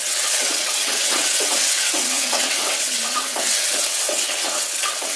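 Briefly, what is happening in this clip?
Sliced onions and green chillies sizzling in hot oil in an aluminium pressure cooker, with a wooden spatula scraping and knocking against the pot as they are stirred.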